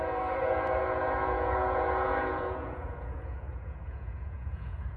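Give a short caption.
A CN GE Tier 4 GEVO diesel locomotive sounding its air horn as it approaches, in four blasts.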